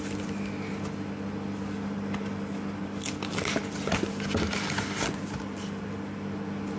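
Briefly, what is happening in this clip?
Hands handling trading cards and opening a paper card pack: soft rustling and sliding of card and paper.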